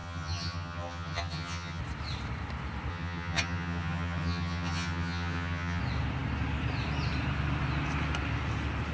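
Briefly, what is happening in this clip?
A steady low motor hum, like an engine running nearby.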